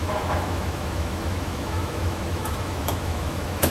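Light handling rustle and a few small clicks, the sharpest near the end, as small screws are driven with a small screwdriver into the mounting bracket of a laptop LCD panel.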